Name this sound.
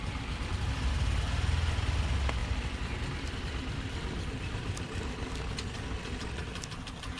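scooter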